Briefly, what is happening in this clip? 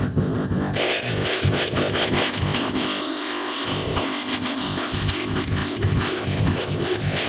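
A 1520-horsepower mega truck's engine, heard from inside the cab, revving hard in repeated rising sweeps and dropping back between them as it runs a dirt track. A steady hiss rides over the engine during the longer pulls.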